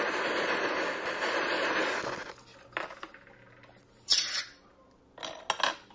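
Torch flame blowing steadily while annealing a silver ring blank to red heat, cut off abruptly about two and a half seconds in. A few sharp metallic clinks follow as tweezers pick up the hot silver.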